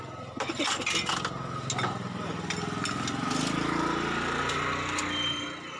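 Metal clinks and knocks from a pry bar levering at a clutch disc whose lining has stuck to the flywheel. A rising drone swells in the middle, and a single sharp knock comes near the end.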